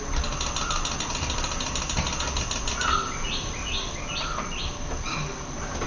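A mouse scroll wheel clicking in a fast, even run for about two and a half seconds. After that a bird chirps, a string of short rising calls about two a second.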